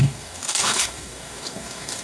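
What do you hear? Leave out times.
Trading cards being handled and slid against each other.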